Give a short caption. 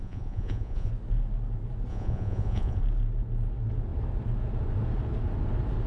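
Steady low wind rumble on a bike-mounted GoPro's microphone while riding along a street.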